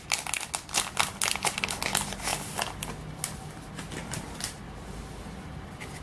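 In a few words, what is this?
foil wrapper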